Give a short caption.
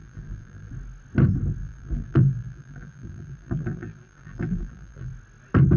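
Irregular knocks and thumps on wooden dock boards as a metal-framed, net-covered crab trap is handled and lifted, along with footfalls on the boards, about five sharp knocks in all.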